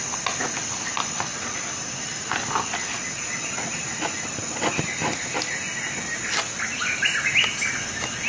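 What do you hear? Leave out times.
Handling noise from a leather knife pouch and a small plastic bag: scattered light clicks and rustles over a steady high hiss.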